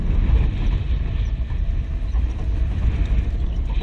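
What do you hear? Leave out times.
Go-kart engine running as the kart is driven round the track, heard from on board with heavy wind rumble on the microphone.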